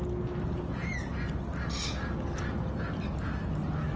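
Rainbow lorikeets giving short, faint chirps and chatter every half second or so, over a steady low background noise.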